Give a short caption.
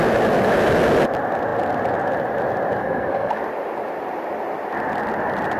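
Waterfall water pounding down close to the microphone, a loud, full rushing noise.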